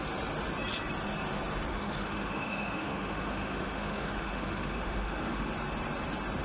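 Steady machinery noise of a factory floor, with a few faint clicks and a sharper click near the end.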